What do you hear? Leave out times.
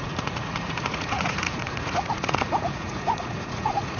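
Guinea pigs munching fresh grass with crisp, crackly chewing, while one of them, a black-and-white Abyssinian, gives many short squeaks in quick runs.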